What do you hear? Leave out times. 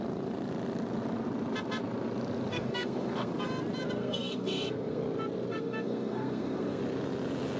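Cruiser motorcycles riding past one after another at low speed, their engines running steadily.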